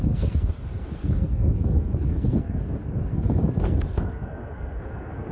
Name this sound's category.
Soundscapes > Urban